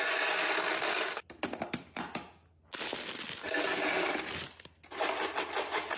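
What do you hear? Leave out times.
Foil chip bags crinkling as they are torn open, and chips rattling and clattering as they are tipped into a clear plastic storage canister. The sound comes in about four separate bursts, with the canister's push-button lid pressed shut.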